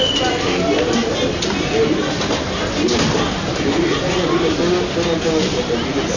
Mercado Lanza - antiguo mercado lanza
registrado por: Bernarda Villagomez
La Paz, Bolivia